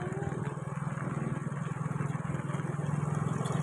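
Small vehicle engine running steadily as it travels, a low drone of rapid, even pulses.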